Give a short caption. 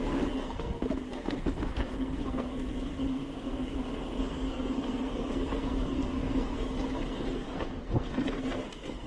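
Mountain bike riding fast down a dirt trail: a steady rolling buzz, with knocks and rattles as the bike goes over bumps.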